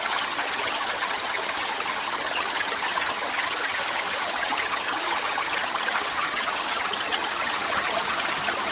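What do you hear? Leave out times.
Small spring-fed brook babbling steadily over stones, an even rushing hiss.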